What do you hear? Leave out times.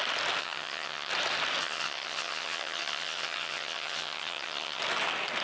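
H0 scale model freight wagons rolling past on the track: a steady, dense clatter of small metal wheels on the rails, peppered with rapid clicks from the rail joints.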